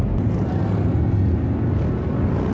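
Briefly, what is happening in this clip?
Motorcycle engines running and revving as stunt riders ride wheelies on the track, under a crowd's hubbub and voices.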